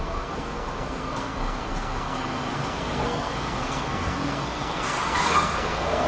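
Articulated city bus pulling in to a stop, its engine running, with a short hiss of air from the brakes about four and a half seconds in.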